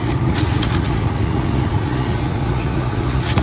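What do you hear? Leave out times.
Pages of a thin storybook being flipped and turned by hand: a few soft, brief paper rustles over a steady low hum.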